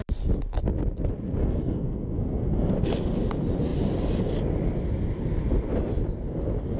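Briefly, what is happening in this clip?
Strong wind buffeting the camera microphone.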